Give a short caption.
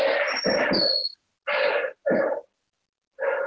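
A person's hard breathing after exertion, heard faintly over a video call: about five short, voiced breaths or gasps, each cutting off to silence before the next.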